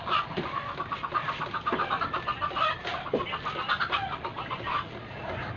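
A chicken clucking in a fast run of short, repeated calls, with a couple of soft knocks.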